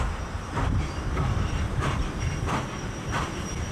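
Nickel Plate Road 765, a 2-8-4 Berkshire steam locomotive, working steam: a steady rhythm of exhaust chuffs about three every two seconds over the low rumble of the moving train.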